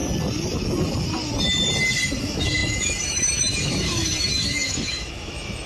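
Indian Railways electric locomotive running light, its wheels squealing on the rails over a low running rumble. The squeal holds several high-pitched tones at once, grows strongest about one and a half seconds in and fades near the end.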